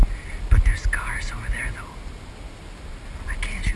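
Hushed whispering in two short spells, one about a second in and one near the end, with a couple of low soft thumps early on.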